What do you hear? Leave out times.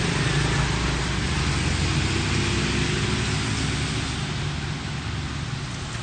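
A motor vehicle's engine running steadily, with a low hum that gradually fades away.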